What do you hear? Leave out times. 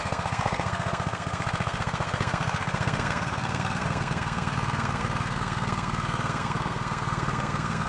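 Small engine of a two-wheel walk-behind tractor with a sulky seat and front rotary mower deck, running steadily as the machine is ridden off across the grass.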